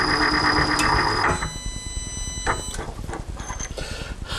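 Milling machine spindle running with a steady whine. About a second and a half in a click comes and the sound drops, and a thin high whine fades away over the next second or so, with a few light clicks after.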